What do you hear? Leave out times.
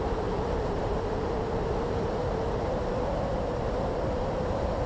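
Yamaha YZF-R6S sport bike's inline-four engine running at a steady cruise, its single engine note wavering slightly in pitch over a loud, even noise of wind and road.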